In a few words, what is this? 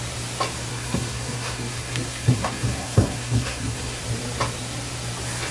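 clicks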